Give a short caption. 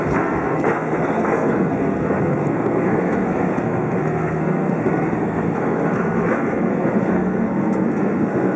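Airbus A320 jet engines heard from inside the cabin, spooling up for takeoff.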